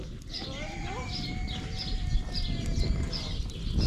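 Small birds chirping over and over, about three chirps a second, with a long held call lasting about three seconds from about a second in, over a steady low rumble.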